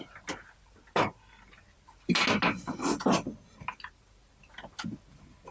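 Chalk scraping and tapping on a blackboard as a line is drawn along a ruler, with the ruler knocking against the board as it is set down and moved: a scatter of short clicks and a longer scrape a little over two seconds in.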